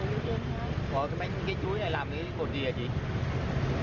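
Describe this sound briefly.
Steady street traffic rumble, with people talking in the background.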